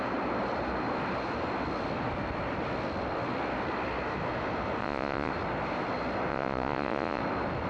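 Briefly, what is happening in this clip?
A Bombardier Dash 8 twin turboprop's engines run loudly and steadily, with a high turbine whine over the propeller roar.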